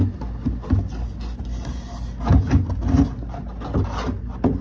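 Model airplane parts being handled and fitted by hand: irregular clicks, light knocks and rubbing, with a cluster of louder knocks about two and a half seconds in and more near the end.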